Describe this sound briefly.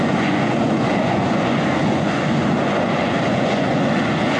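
Airplane engine noise: a steady, fairly quiet engine noise.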